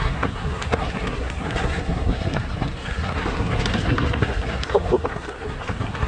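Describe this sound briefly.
Wind rushing over the camera microphone as an Ibis Ripley 29er mountain bike rolls down a loose, rocky trail, its tyres crunching over stones and the bike rattling with many small knocks.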